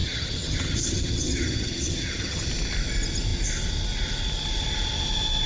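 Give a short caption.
Tropical rainforest insect chorus: repeated short high chirps and a run of quick falling chirps.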